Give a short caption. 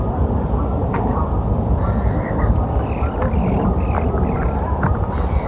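Greylag geese calling in the distance: three bursts of short, harsh honks.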